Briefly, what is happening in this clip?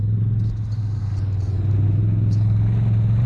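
ATV engine running.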